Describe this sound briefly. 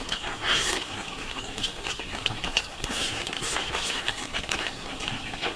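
Spicy fish-head and bullfrog soup bubbling in a large iron wok, a steady bubbling with many small pops, along with close eating sounds of chewing and chopsticks as rice is eaten from a bowl.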